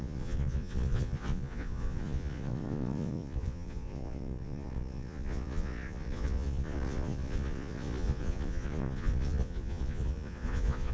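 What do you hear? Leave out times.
Santa Cruz Bronson mountain bike riding down a gravel trail of small loose stones: tyres crunching and the bike rattling and clicking continuously over the rough surface, with wind buffeting the microphone.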